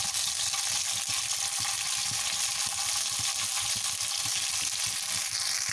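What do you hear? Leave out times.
Ground dried red chillies sizzling and crackling in hot oil in a frying pan while a plastic spatula stirs them, a steady dense hiss.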